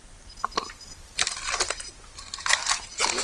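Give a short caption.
Eating a small hollow chocolate Easter egg close to the microphone.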